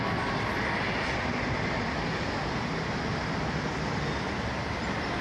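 Steady road-traffic noise, an even rushing hiss with no distinct passes or other events.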